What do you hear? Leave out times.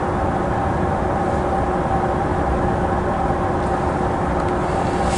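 JR E233 series electric train standing at a station, its onboard equipment giving a steady hum with two held tones over a low rumble.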